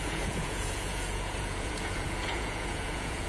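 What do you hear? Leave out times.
Tata Hitachi crawler excavator's diesel engine running steadily while it digs.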